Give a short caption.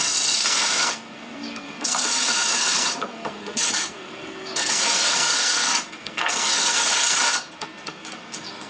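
Woodworking tools in a carving workshop.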